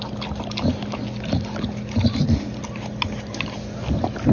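Pit bull mother licking and nuzzling her newborn puppy: wet licking and snuffling with a few short, low grunts.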